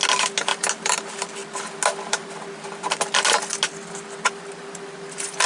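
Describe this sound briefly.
Greyboard pieces, a plastic ruler and craft tools being handled on a cutting mat: irregular taps, clicks and short scrapes, over a faint steady hum.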